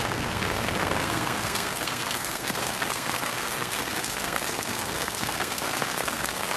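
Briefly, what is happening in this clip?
Steady rain falling, a dense hiss with many individual drops ticking and splashing on hard surfaces.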